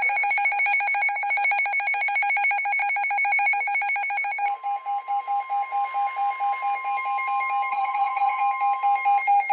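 Midland NOAA weather radio sounding its alert alarm for a severe thunderstorm warning: a loud, high, rapidly pulsing beep. About halfway through the pulses slow to a few a second, and a steady higher warning tone plays under them for about five seconds, then stops.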